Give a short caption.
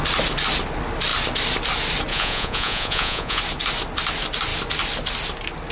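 Gravity-feed air spray gun spraying thinned floor wax as a clear coat: a loud hiss of air and spray that starts and stops many times as the trigger is pulled and released, over a steady low rumble.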